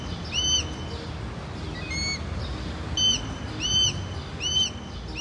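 A bird calling from a tree: a series of short, clear, arching notes, three about a second apart, a pause with one lower note, then four more.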